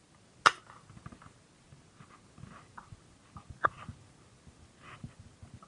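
A single sharp snap about half a second in as a fishing slingshot is shot at fish below, followed by a smaller click about three seconds later and the rustle and knocks of handling the line and its bottle reel.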